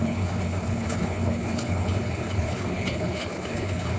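Scattered small clicks and ticks of plastic RC-model parts and a small screwdriver being handled during assembly, over a steady low hum.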